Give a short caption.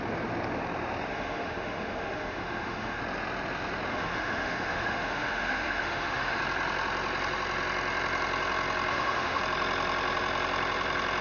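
David Brown 990 tractor's engine running as the tractor drives about.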